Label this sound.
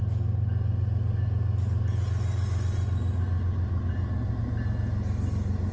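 diesel locomotive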